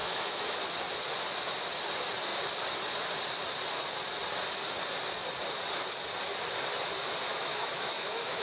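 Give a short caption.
Thusfall waterfall on the Eger rushing steadily at full flow, a muddy torrent released through the weir's opened sluice, mixed with the rushing rapids of the swollen river below.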